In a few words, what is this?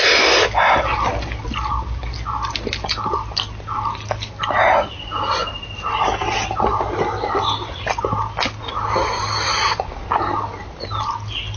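chewing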